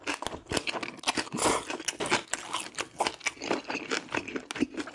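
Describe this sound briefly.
Close-miked chewing and mouth sounds of someone eating braised sea bream: a dense, uneven run of short wet clicks and smacks.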